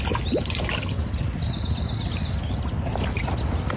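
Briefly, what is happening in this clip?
Outdoor lakeside ambience: a steady low rumble with birds calling now and then, and a few sharp clicks of fishing tackle being handled.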